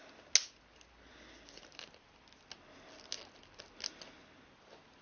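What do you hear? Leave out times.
Clear plastic deli-cup enclosure and its lid being handled.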